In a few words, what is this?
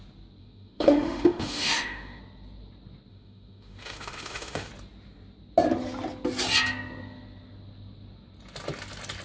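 metal cup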